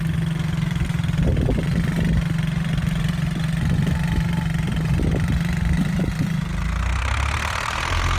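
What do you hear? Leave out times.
A motor vehicle's engine running.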